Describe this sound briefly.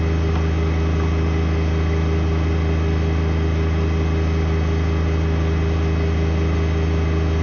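John Deere 1025R compact tractor's three-cylinder diesel engine running at a steady throttle, a constant low hum with no change in speed.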